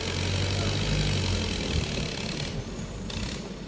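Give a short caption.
Diesel farm tractor engine running under load as it pulls a loaded trailer.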